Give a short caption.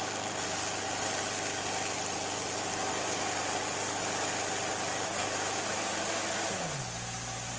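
Engine of a Niftylift SD64 self-propelled boom lift running steadily as the machine drives.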